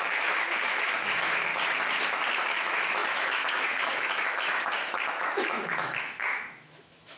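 Applause: many people clapping in a dense, steady patter that dies away sharply about six and a half seconds in, leaving a few scattered claps.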